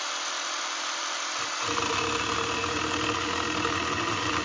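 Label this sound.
chainsaw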